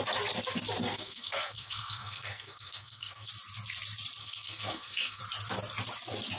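Water from a kitchen tap running into a stainless steel sink, turned on suddenly at the start, with splashes as a steel ladle is rinsed under the stream.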